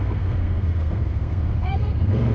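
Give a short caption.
Honda Talon side-by-side's parallel-twin engine running under way, its revs rising and falling several times as it is driven.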